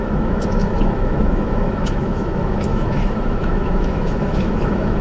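Steady hiss and low rumble of a parked car's air conditioning running, heard inside the cabin, with a few faint clicks.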